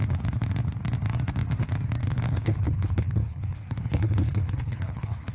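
Fireworks display in heavy barrage: many aerial shells bursting in quick succession, sharp cracks over a continuous deep booming rumble.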